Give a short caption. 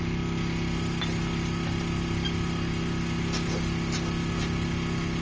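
Steady faint hum with a few light clicks and taps as the parts of a pneumatic sander are handled.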